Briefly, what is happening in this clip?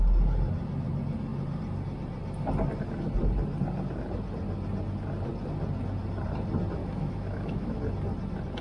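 Straight-piped Kenworth W900 semi truck's diesel engine with a steady low rumble, idling.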